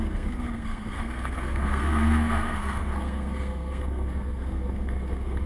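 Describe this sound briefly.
Volvo 740 GL's engine revving up and down repeatedly as the car slides through turns on snow, heard from outside the car with wind buffeting the microphone.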